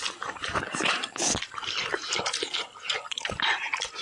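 Close-miked mouth sounds of people eating rice and chicken with their hands: chewing and lip smacks among many small clicks. A single sharp knock about one and a half seconds in is the loudest sound.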